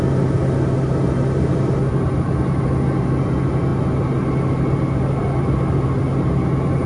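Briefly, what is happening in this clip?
Cabin noise of a Piper Meridian in flight: its single PT6A turboprop engine and propeller make a loud, steady drone with one strong low hum.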